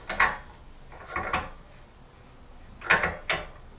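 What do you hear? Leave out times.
Drill press table being shifted on its column, giving about four short metal scrapes and clunks.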